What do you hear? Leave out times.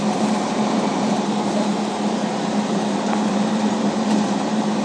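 Inside an airport apron bus on the move: a steady drone from the bus's running gear and engine, with a constant low hum, unchanging throughout.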